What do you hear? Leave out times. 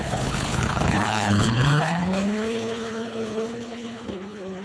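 Toyota GR Yaris Rally1 car's turbocharged four-cylinder engine at high revs on a gravel stage.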